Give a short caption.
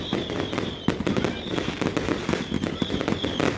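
Fireworks firing in a rapid, continuous barrage of bangs and crackles, with no break. A high wavering whistle comes and goes through much of it.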